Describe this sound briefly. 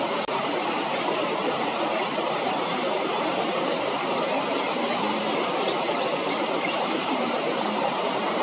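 Small birds chirping in short high notes over a steady rushing background noise.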